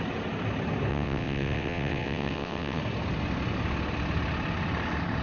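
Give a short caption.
Road traffic heard while moving on a city street: steady engine and tyre noise from trucks and cars.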